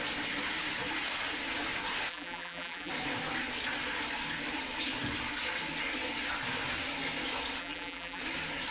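Water running steadily from a tap into the tub of a top-loading washing machine as it fills for a wash.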